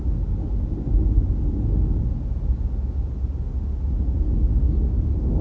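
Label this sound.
car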